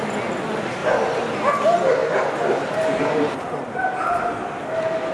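A dog whining and yipping: a string of short, high, held whines at shifting pitches, over steady crowd chatter.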